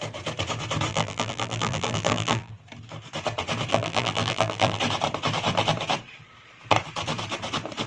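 Half a cucumber, skin on, grated by hand on a fine stainless-steel grater: a rapid rasping scrape of quick back-and-forth strokes. It breaks off twice briefly.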